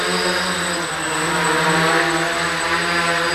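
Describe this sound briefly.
RotorBits quadcopter's four electric motors and propellers whirring in flight: a steady, multi-toned buzz whose pitch drifts up and down a little as the throttle changes.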